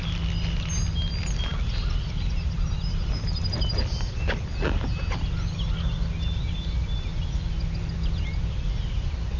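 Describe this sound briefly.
Outdoor morning ambience.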